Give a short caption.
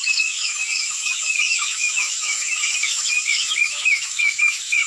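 A flock of caged Japanese quail chirping in a dense, continuous chatter.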